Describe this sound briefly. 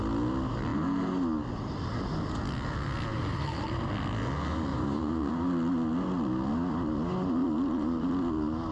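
Motocross bike engine heard from an onboard camera, its revs rising and falling over and over as the rider accelerates, over steady wind noise on the microphone.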